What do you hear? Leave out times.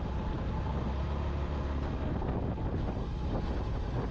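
Small motorcycle running steadily along a rough gravel track, with the engine's low drone and wind on the microphone.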